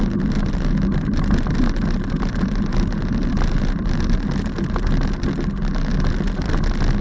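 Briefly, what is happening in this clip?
Steady rumble and rattle of a bicycle rolling along a bumpy dirt path, with many small knocks from the bumps and wind on the microphone of a bike-mounted camera.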